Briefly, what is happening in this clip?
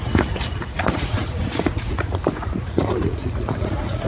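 Footsteps of someone walking on a footpath.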